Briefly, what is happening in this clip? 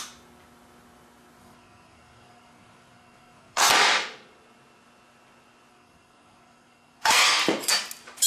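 A .25 calibre semi-automatic air cannon firing shot after shot from its solenoid valve into a plastic toy truck. The shots are sharp cracks at irregular intervals.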